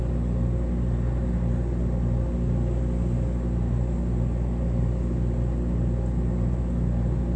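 A steady low machine hum made of several held low tones, unchanging throughout.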